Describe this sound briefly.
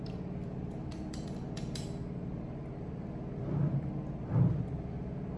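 A steady low mechanical hum, like a motor running, under the whole stretch.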